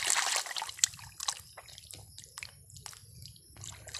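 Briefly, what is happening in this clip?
Water splashing and sloshing as a small plastic toy fire extinguisher is swished and scrubbed by hand in shallow muddy water.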